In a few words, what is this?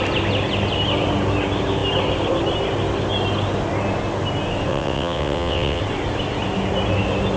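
songbird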